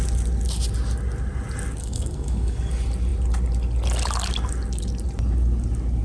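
Water in a plastic tub moving and dripping as a sneaker sole is pressed down into paint-and-glitter-covered water for hydro-dipping. There is a brief louder swish about four seconds in, over a low steady hum.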